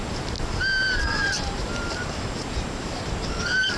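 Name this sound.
emu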